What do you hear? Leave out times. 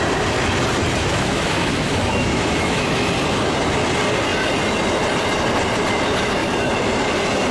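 Double-stack intermodal well cars rolling past at speed: a loud, steady rumble and clatter of steel wheels on the rails, with a thin squeal from the wheels running under it.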